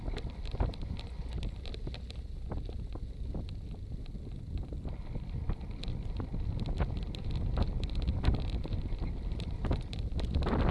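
Wind buffeting the microphone of a bicycle's rear camera, with the tyres rolling over a dirt and gravel road and many short clicks and knocks from the bike and gravel. A louder rush of noise comes about ten and a half seconds in.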